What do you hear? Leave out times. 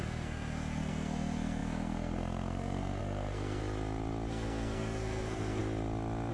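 Husqvarna Vitpilen 401's single-cylinder engine pulling under way on board the bike. Its pitch climbs under throttle and falls back again, several times over, with a few sudden drops.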